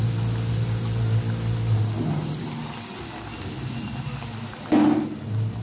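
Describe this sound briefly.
Batter-coated chicken pieces deep-frying in hot vegetable oil in a kadai: a steady sizzle of bubbling oil.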